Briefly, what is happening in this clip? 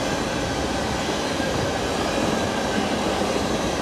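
A train passing close by.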